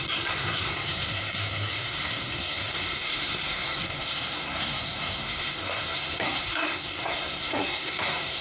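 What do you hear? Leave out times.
Sweet corn kernels and onions sizzling in a nonstick frying pan as a wooden spatula stirs them; the freshly added corn is giving off its water.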